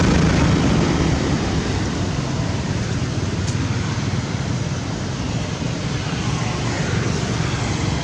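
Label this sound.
engine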